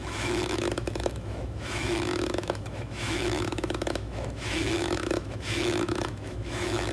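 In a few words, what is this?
spoon in cornstarch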